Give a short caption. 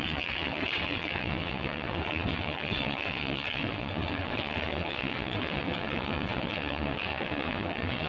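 Passenger train coach running along the track, heard from its open doorway: a steady rumble of wheels on rails with frequent clicks and clacks.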